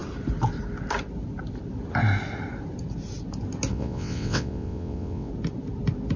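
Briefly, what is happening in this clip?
Scattered light clicks and taps of small painting supplies being handled and set down on a tabletop, with a few short soft rustles.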